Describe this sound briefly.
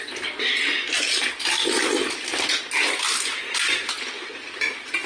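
Gupuchup (pani puri) being eaten: hollow crisp puris cracked open with fingers and dipped into a steel bowl of spiced water, giving irregular crunches and crackles, light clinks on steel plates and small splashes of liquid.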